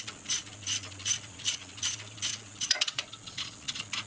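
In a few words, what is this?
ratchet wrench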